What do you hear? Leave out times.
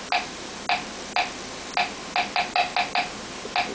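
Home-built Geiger counter clicking at random, irregular intervals, about fifteen sharp clicks in all.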